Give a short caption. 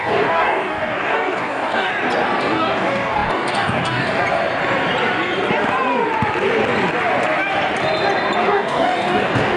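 Live sound of a basketball game in a gym: the chatter of many voices throughout, with a basketball bouncing on the court floor.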